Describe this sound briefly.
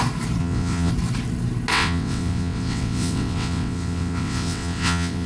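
Packaging of a plant container disc being opened and handled.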